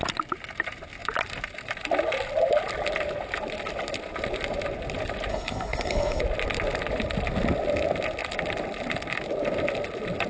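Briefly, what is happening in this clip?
Muffled underwater gurgling and bubbling picked up by a camera in a waterproof housing.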